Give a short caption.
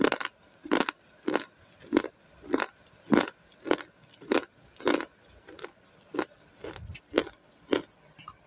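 Close-miked crunching of a clay roll being bitten and chewed.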